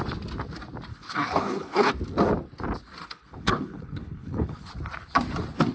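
Strong wind buffeting the microphone, with scattered knocks and scrapes as an aftermarket car fender is lifted and handled.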